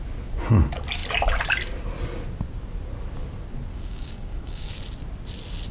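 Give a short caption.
Yunost safety razor scraping through lathered stubble in many short, scratchy strokes with brief pauses between them.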